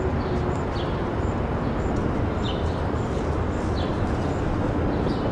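Outdoor ambience: a steady hiss with short bird chirps every second or so, and a faint high ticking repeating about every two-thirds of a second.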